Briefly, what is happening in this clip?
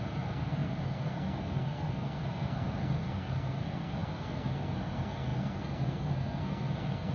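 Steady low roar of a glassworks, its furnaces and blowers running.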